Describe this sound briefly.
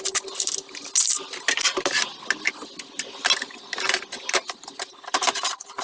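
Clicks and knocks of a plastic drum being handled, its screw lid fitted and the drum set into a small electric tumbling machine.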